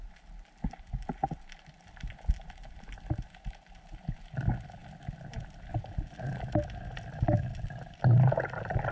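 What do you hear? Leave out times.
Underwater sound picked up by a diver's camera during a pole-spear dive: muffled clicks and knocks.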